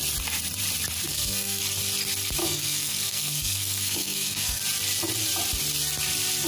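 Grated ginger and cumin seeds sizzling steadily in hot oil in a nonstick frying pan. A wooden spatula stirs them, with a few light taps and scrapes against the pan.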